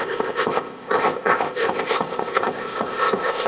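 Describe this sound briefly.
Chalk scratching on a blackboard as a word is handwritten: a run of short strokes.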